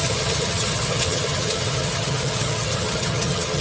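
Chicken curry bubbling and hissing in a non-stick wok on the hob, under a steady mechanical hum with a constant tone.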